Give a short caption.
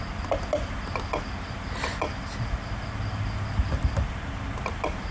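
Computer mouse buttons clicking: several short, sharp clicks at uneven intervals, some in quick pairs.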